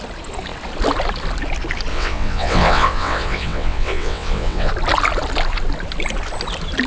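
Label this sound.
paddle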